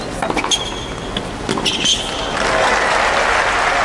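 Tennis rally on a hard court: a few sharp racket-on-ball hits and a short shoe squeak in the first two seconds. From about two and a half seconds in, the crowd applauds as the point ends.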